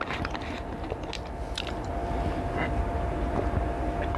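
A person chewing food, with small mouth clicks scattered through it.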